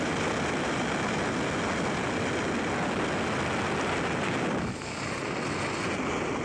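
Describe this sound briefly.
Loud wind rush on the microphone with the drone of a light aircraft's propeller engine through the open jump door.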